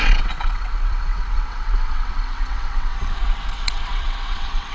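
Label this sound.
chainsaw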